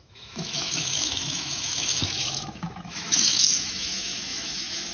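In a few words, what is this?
water tap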